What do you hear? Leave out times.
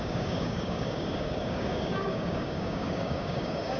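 Coaches of the Rasender Roland narrow-gauge steam railway rolling slowly past on the rails, a steady running noise.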